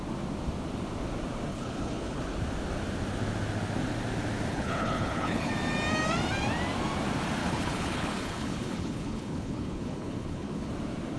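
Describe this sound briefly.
Ocean surf washing in and breaking, a steady rushing noise.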